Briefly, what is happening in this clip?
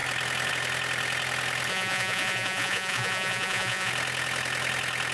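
New Holland LX565 skid steer's diesel engine idling steadily.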